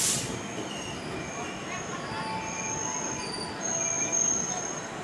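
Electric commuter train moving through the station beside the platform: a steady rumble of wheels on rails, with thin high squealing tones that come and go. A short hiss sounds right at the start.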